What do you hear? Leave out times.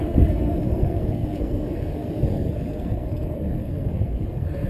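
Wind rushing over the microphone of a handlebar-mounted GoPro HD Hero2 on a moving bicycle, mixed with tyre rumble on asphalt: a steady low rushing noise.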